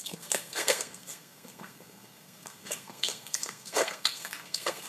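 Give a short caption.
Piglet eating from a bowl: wet, irregular smacking and chewing sounds in bouts, with short quieter pauses between them.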